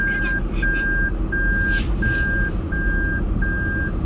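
A car's in-cabin reverse warning buzzer beeping steadily, a long single-pitch beep about every 0.7 seconds, signalling that the car is in reverse, over the low hum of the idling engine.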